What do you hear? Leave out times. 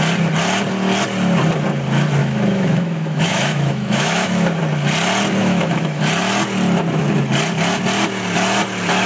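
Chevrolet 350 small-block V8 in a pickup held flat out against its rev limiter.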